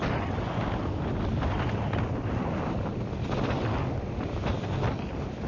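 Wind buffeting the microphone and water rushing and spraying off the hull of a boat running fast over choppy sea, with a steady low drone underneath.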